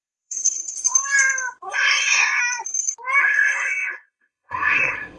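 A domestic cat meowing four times: three drawn-out meows and a shorter last one, each rising and falling in pitch.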